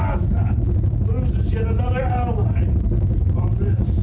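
A voice speaking in short phrases, too muffled or indistinct to make out, over a steady low rumble.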